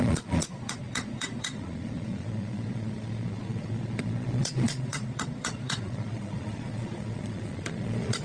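Hand hammer striking a steel truck brake shoe while it is being relined with rivets, in three quick bursts of about six sharp metallic blows each, a few seconds apart.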